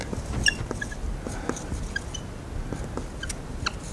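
Dry-erase marker writing on a whiteboard: faint, irregular squeaks and taps as the letters are drawn.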